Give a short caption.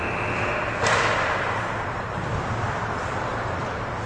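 Ice hockey game in an indoor rink.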